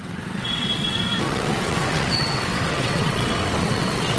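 Busy street traffic: a steady noise of passing vehicles, with a brief high beep about a second in.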